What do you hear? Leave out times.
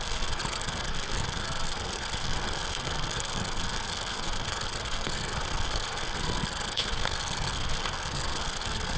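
Wood campfire burning.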